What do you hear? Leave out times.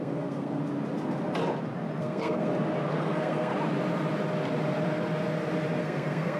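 City street noise.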